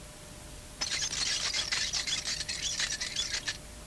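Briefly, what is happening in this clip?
Bicycle freewheel ticking rapidly as the bike coasts, in two runs.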